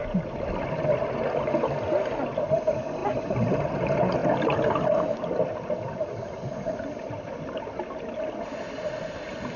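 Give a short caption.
Muffled underwater sound picked up through a camera's waterproof housing: steady water noise with gurgling from scuba divers' regulators, and a few brief hissing bursts of exhaled bubbles.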